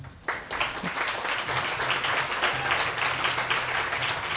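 Audience applauding, starting about half a second in after a near-quiet moment.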